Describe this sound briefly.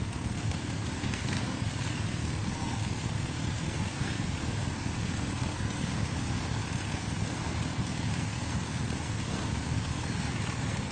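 Off-road engines of a quad ATV and a side-by-side running under load through deep mud.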